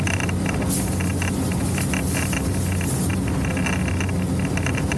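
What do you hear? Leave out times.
Motorboat engine running steadily at cruising speed, a constant low drone with water rushing along the hull as the boat runs through open water.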